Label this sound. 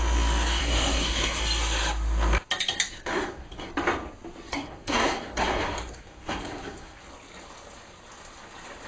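juicer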